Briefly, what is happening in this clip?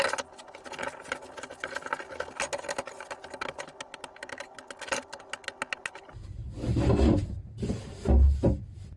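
Rapid clicking and scraping from hand work on a glued-up fir panel: clamps worked and dried glue picked off its edges.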